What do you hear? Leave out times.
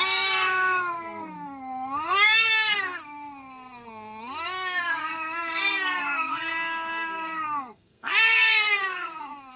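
Domestic cats yowling at each other in a standoff: a run of long, wavering howls that rise and fall in pitch, one after another with only brief breaks. These are the threat calls of cats squaring up to fight.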